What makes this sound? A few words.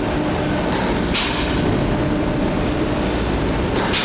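machinery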